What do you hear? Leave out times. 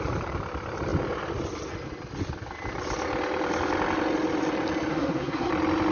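Mitsubishi Canter light truck's diesel engine running as it maneuvers, with its reversing alarm giving a regular single-pitch beep.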